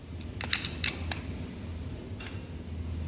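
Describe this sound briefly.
Short sharp metal clicks and taps as a screwdriver and gloved hands work the guide of a DCS CM4 handheld tool.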